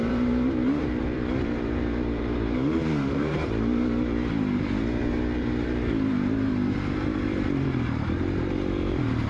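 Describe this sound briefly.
Small 58/65 cc youth motocross bike engine, heard close up from a camera mounted on the bike. It revs up and drops back over and over as the rider accelerates, shifts and backs off around the dirt track, with some clatter from the bike over the bumps.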